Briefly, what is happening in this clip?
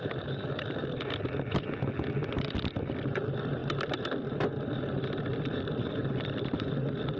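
Mountain bike ridden downhill on a dirt trail, heard from a camera mounted on the bike: steady tyre rumble over the ground with frequent sharp knocks and rattles as the bike jolts over bumps.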